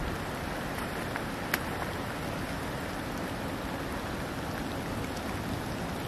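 Steady outdoor background hiss, with one sharp click about one and a half seconds in.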